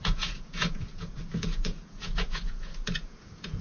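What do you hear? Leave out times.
Metal utensil tapping and scraping against a metal baking pan as cooked salmon is cut into portions.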